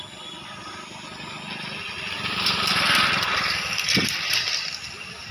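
A motor vehicle passing by on the road, its engine and tyre noise swelling to a peak about halfway through and then fading away. A short thump, the loudest instant, comes just after the peak.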